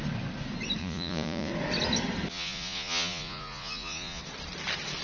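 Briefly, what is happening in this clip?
A rooster crowing and chickens clucking, with a few light clicks in between.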